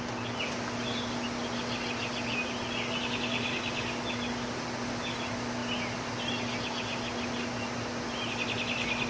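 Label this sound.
bird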